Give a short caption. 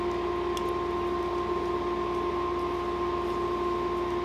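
Metal-on-metal work at a blacksmith's anvil.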